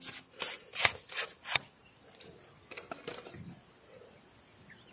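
Handling noise as a small fish is landed by hand on a pole line: a quick run of about seven sharp scrapes and rustles in the first two seconds, then only faint, scattered rustling.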